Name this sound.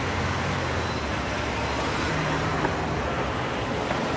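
road traffic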